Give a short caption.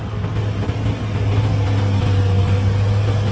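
CAT D6R bulldozer's diesel engine running steadily, its low note dipping and recovering a few times.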